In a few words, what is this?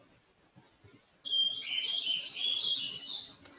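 bird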